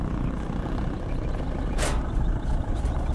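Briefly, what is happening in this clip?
Diesel engine of a Mitsubishi Fuso Colt Diesel truck loaded with concrete electric poles, running steadily as the truck crawls through deep mud ruts: a continuous low rumble.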